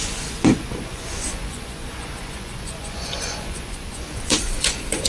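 Small clicks and knocks of hands handling crochet work and small tools on a table, with one sharp knock under a second in and a quick run of lighter clicks near the end.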